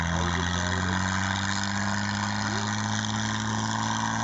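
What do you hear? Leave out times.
The Packard Merlin V-1650-7 V12 engine of a P-51D Mustang running at low taxiing power.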